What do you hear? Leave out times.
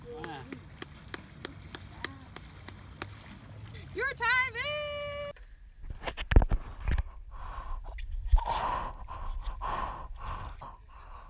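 Water splashing and sloshing around stand-up paddleboards as paddle blades dig in, with stretches of low rumbling noise.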